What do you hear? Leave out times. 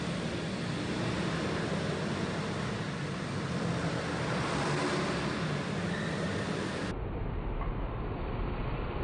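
Several pit bike engines running as the bikes lap a kart track, a steady mechanical drone.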